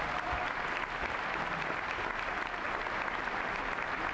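Large audience applauding, a steady dense clapping that holds throughout.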